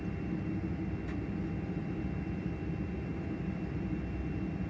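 Steady cabin noise inside a Boeing 747 taxiing: a low rumble from its four jet engines at taxi power and the rolling airframe, with a thin, steady high tone running through it.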